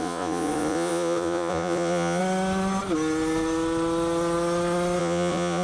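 50cc two-stroke AM6 engine with a Doppler Vortex cylinder kit, ridden hard and accelerating through the gears. Its pitch climbs steadily, dropping sharply at two upshifts, about half a second and three seconds in, then climbing again.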